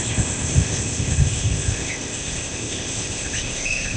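Steady high-pitched chorus of insects, with a few faint short bird chirps scattered through it.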